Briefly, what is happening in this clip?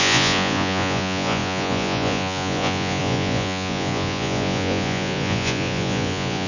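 Automatic 160 mm facial-tissue plastic-film packing machine running with a steady mechanical noise.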